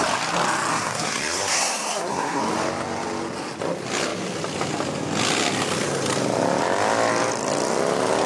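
Several Harley-Davidson motorcycles riding slowly past one after another, engines revving, their pitch rising and falling as each bike goes by.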